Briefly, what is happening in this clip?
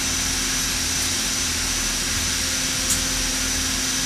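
Miyano LM-11 four-spindle CNC lathe starting a cycle.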